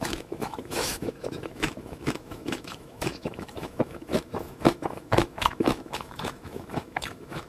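Crisp deep-fried pork-belly chicharrón, dipped in guacamole, being bitten and chewed: a long run of irregular crunches.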